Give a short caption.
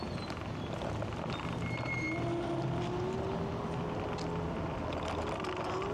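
A small vehicle's motor whining steadily, its pitch slowly rising and dipping with speed, over city street noise.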